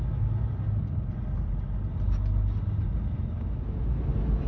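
Semi-truck's diesel engine and road noise droning steadily inside the cab while driving.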